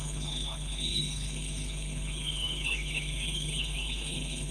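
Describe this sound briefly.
Birds chirping in short, scattered calls over a steady low hum that is the loudest part of the sound.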